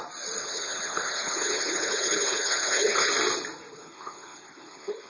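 Water running from a bathroom tap for about three seconds, after two short clicks, then shut off abruptly.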